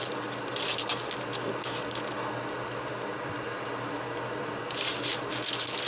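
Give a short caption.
Roasted onion halves being lifted off a parchment-lined baking tray.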